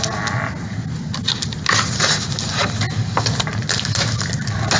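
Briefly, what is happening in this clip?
Pages of a large picture book being handled and turned: soft paper rustles with light taps and clicks.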